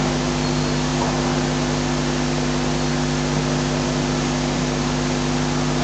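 Steady electrical hum with a constant hiss underneath.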